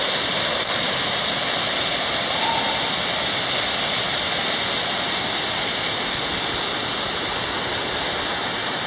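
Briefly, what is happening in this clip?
Small waterfall cascading into a rock pool, a steady rushing of water.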